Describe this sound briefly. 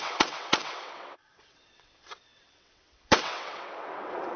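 Glock 43 9mm subcompact pistol firing.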